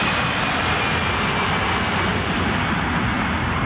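Airbus A320 airliner's twin jet engines running loud as it rolls past along the runway, a steady roar with a high whine in it that slides slowly down in pitch as the aircraft passes.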